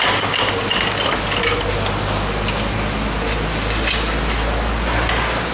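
Irregular metallic clicks and clinks from a socket wrench with a long extension being worked in the spark-plug wells to take out the old spark plugs. A steady low hum runs underneath.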